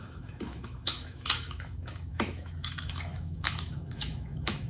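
Cooked lobster claw shell cracking and snapping as it is pulled apart by hand, in several sharp cracks about a second apart, the loudest early on.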